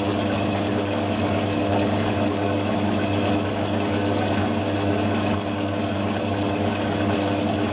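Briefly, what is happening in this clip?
Myford ML7 lathe running with an end mill in its spindle, milling a brass block, a steady machine hum with a cutting hiss.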